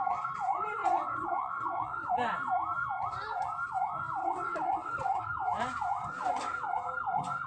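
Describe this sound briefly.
Emergency vehicle sirens.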